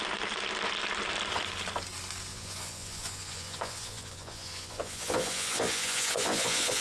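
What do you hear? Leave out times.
Sausages sizzling in a frying pan, turned with a wooden spoon that clicks and scrapes against the pan.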